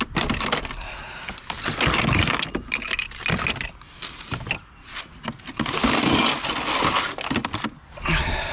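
Loose steel trampoline springs jangling and clinking against each other in a plastic tub as they are handled and the tub is lifted and carried, in irregular rattling bursts.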